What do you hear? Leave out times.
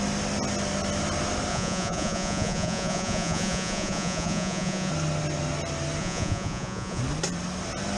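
1990 BMW E30 316i's M40B16 four-cylinder engine heard from inside the cabin, its note climbing and dropping again and again as the car is driven hard through the gears, with tyres hissing on the wet road.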